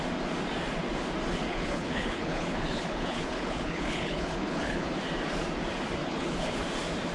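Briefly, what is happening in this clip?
A man breathing hard from the exertion of a bodyweight workout, over a steady background hiss.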